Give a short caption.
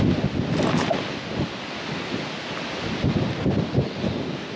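Wind and water lapping around a fishing boat.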